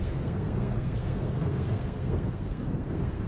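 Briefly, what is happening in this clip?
Wind buffeting the camera microphone on a moving boat, over the boat's steady low running noise and rushing water.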